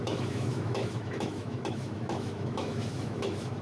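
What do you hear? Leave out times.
Metal wok spatula scraping and clanking rapidly against a carbon-steel wok as fried rice is stir-fried, with sizzling, over a steady low hum.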